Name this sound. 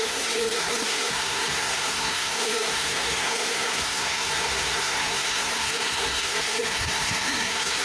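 vacuum cleaner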